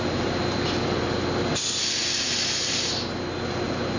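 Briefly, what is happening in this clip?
Valley Railroad 2-8-2 Mikado steam locomotive No. 40 standing with a steady hiss and hum.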